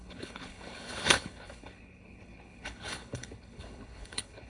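Rustling and crackling of dry brush and twigs as someone moves through undergrowth, with scattered clicks and one louder short snap about a second in.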